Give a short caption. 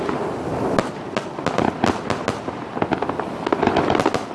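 Aerial fireworks bursting.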